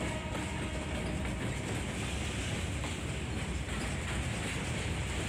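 Loaded freight hopper wagons rolling past on the rails: a loud, steady rumble of wheels on track. A ringing tone sounds over it and fades out about one and a half seconds in.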